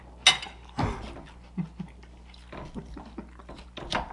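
Close-miked eating sounds: a handful of short, sharp mouth smacks and fork clicks against a plate, with short gaps between them, the loudest about half a second in.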